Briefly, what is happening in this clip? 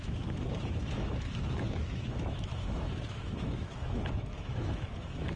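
Wind buffeting a handlebar-mounted GoPro's microphone while riding a bicycle on a paved trail, a heavy, unsteady low rumble over the tyres' rolling noise, with occasional small ticks.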